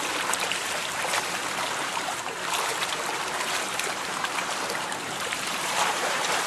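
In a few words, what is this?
water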